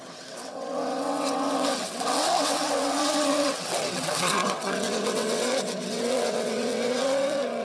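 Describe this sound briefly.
Toyota Hilux rally-raid car's engine revving hard at speed on a dirt track, revs rising and falling with gear changes.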